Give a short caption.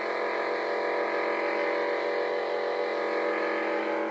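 Pixel lightsaber's SN-Pixel soundboard playing its steady idle hum: a low electric drone made of several held tones.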